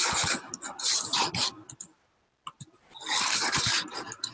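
Stylus writing by hand on a tablet surface: short scratchy strokes in a burst lasting about a second and a half, another a few seconds in, and a louder one starting near the end.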